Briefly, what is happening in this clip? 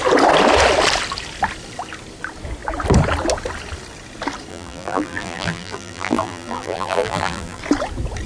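Kayak paddle strokes swishing and splashing in the lake water, coming in irregular surges.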